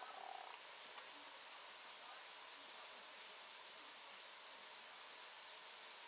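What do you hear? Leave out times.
Field cricket (Gryllus campestris) singing.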